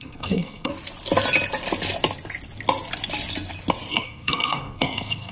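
Soaked nuts, rose petals and spices being scraped with a spoon out of a glass bowl into a steel mixer-grinder jar: wet sliding and scraping with irregular sharp clinks of the spoon on glass and steel, the loudest near the end.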